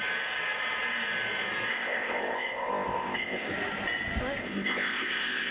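Sound-equipped HO-scale model diesel locomotive blowing its multi-chime horn through its small onboard speaker: one long blast through the first two seconds, then a second starting about five seconds in. Crowd chatter runs underneath.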